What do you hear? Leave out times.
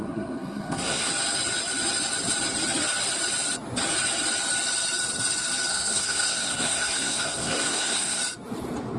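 Wood lathe spinning a mulberry bowl while a turning tool cuts its inside, a loud hissing scrape.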